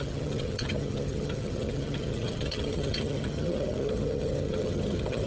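Car interior while driving: a low steady hum of engine and road, with a faint engine note rising slightly partway through. A few light ticks and clicks sound, about a second in and a few around three seconds in.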